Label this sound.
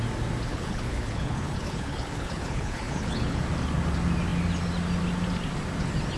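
birds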